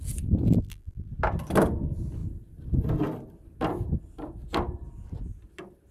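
A series of knocks and clunks from work at the bench, about half a dozen, over gusty wind buffeting the microphone.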